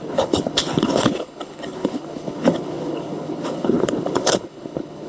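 Handling noise close to the microphone: a few sharp clicks and knocks, the loudest about a second in and again near the end, over faint rustling and crunching.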